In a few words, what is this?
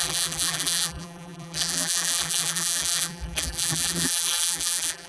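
arc welder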